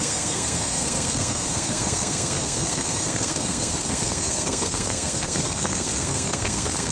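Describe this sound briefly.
Rover Jet 1 recreation's gas turbine engine running while the car is driven: a steady whine over a loud rushing hiss.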